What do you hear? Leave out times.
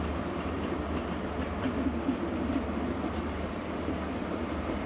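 First Great Western High Speed Train running past on the near track: a steady rumble of coaches with scattered wheel clicks over the rail joints.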